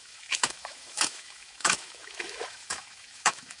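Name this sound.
chopping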